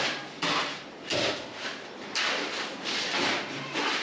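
Long-handled shovels and hoes scraping and dragging wet concrete across a floor being poured, a gritty stroke roughly every second.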